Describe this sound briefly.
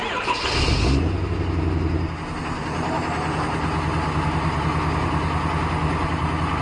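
Ford F-350 Super Duty engine cold-starting in deep cold (about −22 °C oil): a brief crank.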